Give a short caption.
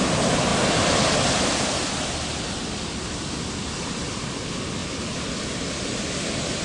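Sea surf washing over rocks.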